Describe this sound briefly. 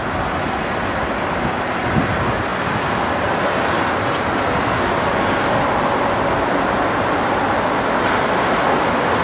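South West Trains Siemens Desiro electric multiple unit running past.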